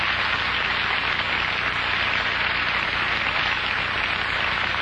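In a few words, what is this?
audience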